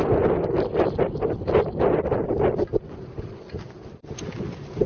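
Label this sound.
wind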